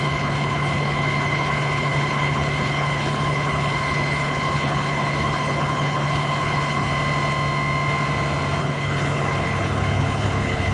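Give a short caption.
Crane truck's diesel engine running with the hydraulic pump whining steadily as the National Crane boom is raised.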